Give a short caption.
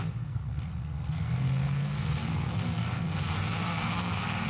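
Several compact demolition-derby cars' engines running and revving together, pitch rising and falling as the drivers throttle up to push and ram.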